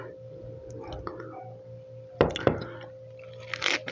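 Crisp fresh lettuce crunching close to the microphone as a lettuce-wrapped bite of pork adobo is handled and bitten: two sharp crunches a little past halfway, then more crunching near the end. A faint steady hum runs underneath.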